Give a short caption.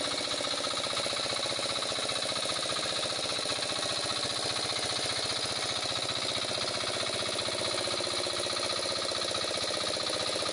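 Hand tractor's engine running steadily as it works through a muddy rice paddy.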